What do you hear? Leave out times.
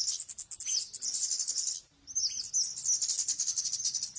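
Bird-lure recording of a male kemade (scarlet-headed flowerpecker) calling.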